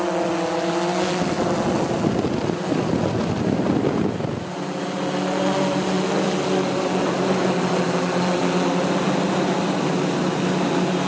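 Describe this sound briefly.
Camera drone's electric motors and propellers whining steadily, heard from its own on-board microphone.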